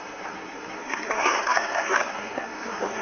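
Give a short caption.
Sea water splashing and washing around close by in the shallows.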